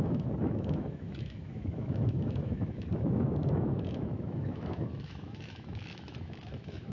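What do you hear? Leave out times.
Underbone motorcycle engines revving on a steep dirt hill climb, the pitch wavering and surging, mixed with people shouting.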